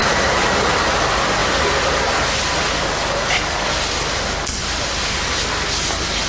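Steady background hiss, fading slightly, with a faint click about three and a half seconds in and a sharper click about a second later.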